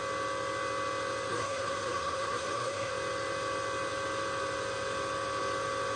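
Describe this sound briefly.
Antminer S9j Bitcoin mining rig's front and rear cooling fans running at full speed: a loud, steady rush of air with a constant whine on top. The fans are still at their start-up speed and have not yet slowed down.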